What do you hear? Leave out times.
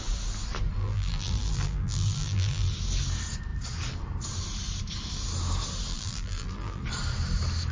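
Aerosol spray paint can hissing in long bursts, broken by many short pauses as the nozzle is released and pressed again.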